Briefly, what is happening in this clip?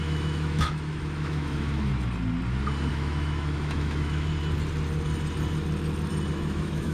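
Case TR310 compact track loader's diesel engine running steadily while spreading rock.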